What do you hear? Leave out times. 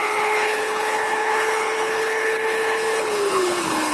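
Whisper Mill electric grain mill switched on.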